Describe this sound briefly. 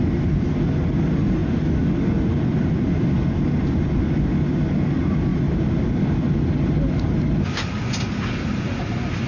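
Jet airliner taxiing after landing: a loud, steady low rumble of engines and cabin noise.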